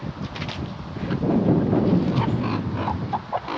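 Chickens clucking as they gather and peck at fresh Swiss chard leaves tossed into their run.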